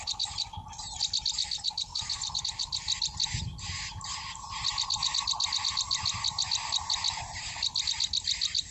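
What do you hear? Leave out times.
Nestlings begging in the nest.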